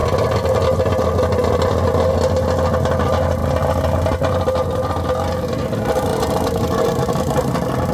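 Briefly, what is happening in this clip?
Vibratory plate compactor running steadily, its small gas engine driving the plate as it vibrates over freshly laid asphalt to compact it.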